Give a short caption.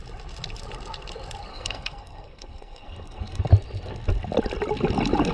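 Scuba diver breathing through a regulator underwater.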